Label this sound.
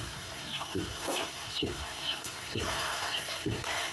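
spatula stirring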